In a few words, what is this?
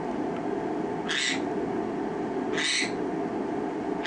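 parrot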